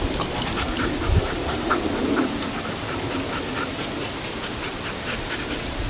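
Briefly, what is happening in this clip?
German Shepherd dog panting, with faint scattered clicks.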